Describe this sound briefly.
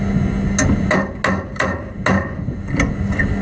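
Fire burning in the engine bay behind the seats of a Can-Am UTV race car, with irregular sharp pops and cracks throughout.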